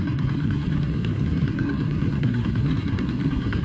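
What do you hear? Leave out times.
Two-wheel power tillers with Kubota ZT155 single-cylinder diesel engines running steadily under load as they pull loaded trailers through sticky rice-field mud.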